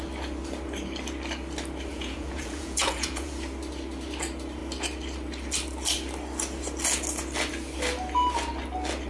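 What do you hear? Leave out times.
Close-mic chewing: crisp bites and crunching of raw cucumber, with wet mouth clicks scattered throughout.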